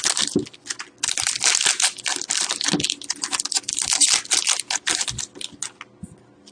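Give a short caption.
Shiny foil wrappers of 2012-13 Panini Certified hockey card packs crinkling and tearing as the packs are cut and pulled open, in repeated bursts of rustling.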